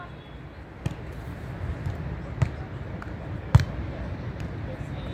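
A few sharp smacks of hands and forearms striking a beach volleyball, the loudest about three and a half seconds in.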